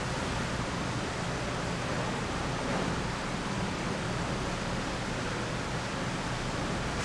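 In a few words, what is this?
background noise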